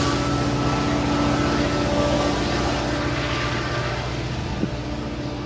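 KCS diesel-electric locomotive hauling a hopper train, its engine running with a steady, even drone that grows a little fainter as it moves away.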